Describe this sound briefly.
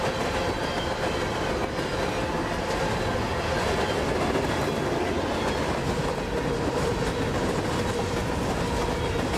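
Empty covered hopper cars of a CSX unit grain train rolling past, a steady rumble and clatter of steel wheels on rail with a thin steady whine running under it.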